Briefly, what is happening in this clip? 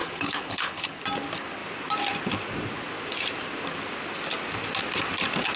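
A metal spoon clinks and scrapes against a stainless steel bowl while stirring a mashed pumpkin and egg mixture.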